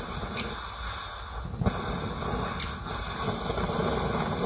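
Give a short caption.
Century-old Primus pressure stove burning with a low, steady hiss while its burner heats up, the flame still large and yellow. A few faint ticks come through now and then.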